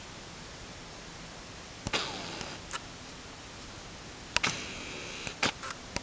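A scattered series of sharp clicks and knocks, some with brief rustling tails: one about two seconds in, then a cluster of several more through the last three seconds.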